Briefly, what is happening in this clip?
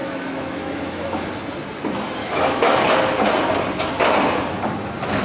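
A steady engine hum at a demolition site.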